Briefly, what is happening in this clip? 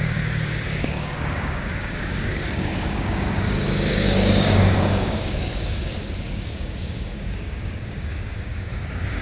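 Motor vehicles passing close by over a steady engine hum.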